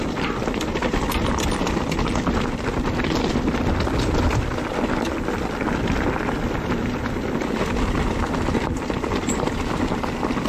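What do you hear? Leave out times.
An electric mountain bike ridden down a rough trail: wind rushing over the camera microphone, with the bike clattering and rattling over rocky ground.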